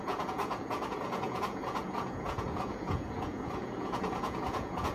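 Budgerigar husking seed held in a hand: rapid, irregular little crackling clicks, several a second.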